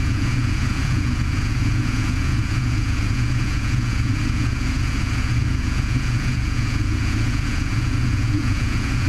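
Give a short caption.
Light single-engine aircraft's piston engine and propeller running steadily in flight, heard from a camera mounted under the wing, with airflow rushing over the microphone.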